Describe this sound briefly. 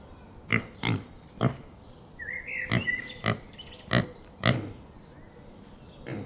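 Birds chirping.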